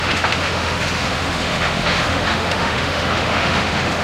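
Large burning shed crackling and popping, with many small sharp cracks over a steady rushing noise.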